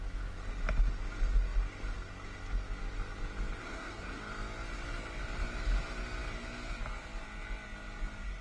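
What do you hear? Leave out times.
Yamaha YBR 125's single-cylinder four-stroke engine running on the trail.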